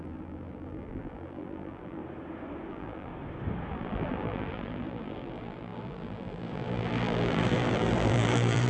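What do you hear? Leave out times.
Propeller-driven firefighting air tanker flying low overhead, its engine drone falling in pitch as it passes.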